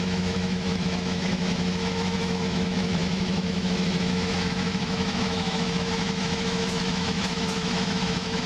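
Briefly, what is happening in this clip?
Steady mechanical drone holding one constant pitch, over an even wash of background noise.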